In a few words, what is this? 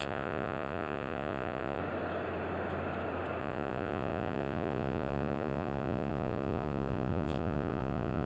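boat engine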